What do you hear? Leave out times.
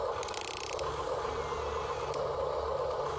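Electric gear motors of a Huina radio-controlled excavator whining steadily as the boom, arm and bucket move. There are several brief clattering bursts as dirt drops from the bucket into the dump truck's bed.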